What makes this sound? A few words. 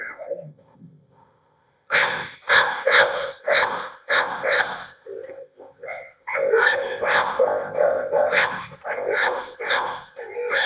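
dog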